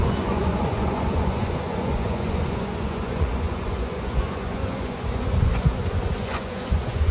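Honeybee swarm buzzing as a steady hum, with uneven low rumbles underneath and a few faint clicks near the end.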